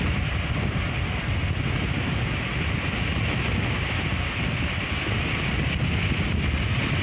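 Steady wind rush buffeting the microphone, over the low rumble of a car driving along a road.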